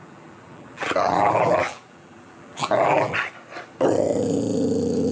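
White boxer dog growling while play-wrestling with a person: two short growls of about a second each, then one long steady growl starting about four seconds in.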